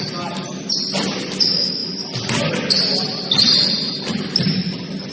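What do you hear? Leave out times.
Basketball shoes squeaking in short high-pitched chirps on a hardwood gym floor, with scattered thuds of a basketball bouncing.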